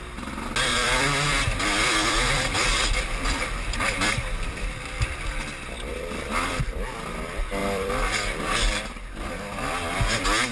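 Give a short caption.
Off-road dirt bike engine heard on board as it is ridden hard along a trail, its revs climbing and dropping again and again with throttle and gear changes.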